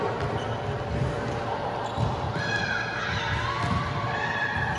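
Volleyball being played in a large, echoing sports hall: a few sharp hits of the ball, with players' voices in the background.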